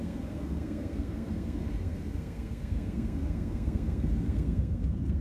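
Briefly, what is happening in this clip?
Boeing 737 cabin noise heard from a window seat over the wing while the jet taxis.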